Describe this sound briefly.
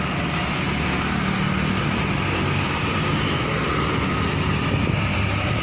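Heavy tractor-trailer hauling an oversize load on a multi-axle trailer, its diesel engine and tyres running with a steady rumble amid road traffic noise.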